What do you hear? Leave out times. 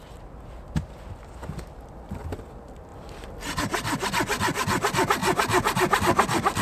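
Hand saw cutting through a log in four bouts of quick back-and-forth strokes, with short pauses between them. A single sharp snap comes shortly before the last bout.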